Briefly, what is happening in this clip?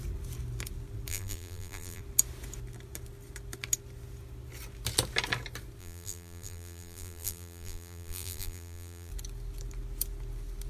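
Small scattered clicks, taps and scrapes of fingers and steel tweezers handling the plastic midframe, parts and circuit board of a Samsung Galaxy S4 being taken apart, over a low steady hum.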